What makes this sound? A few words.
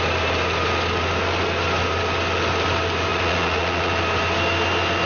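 wood chipper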